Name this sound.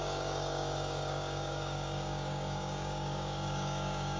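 motor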